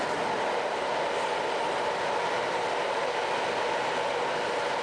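SBS Transit C751A (Alstom Metropolis) metro train running through a tunnel, heard from inside the passenger car: a steady, loud rumble of wheels on rail and tunnel noise.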